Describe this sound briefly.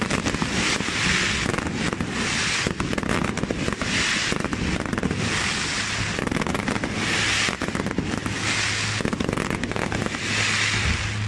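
Aerial fireworks display: a continuous barrage of shell bursts and launches.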